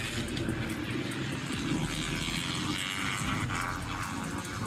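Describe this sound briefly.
Racing motorcycle engines running at high revs on the circuit.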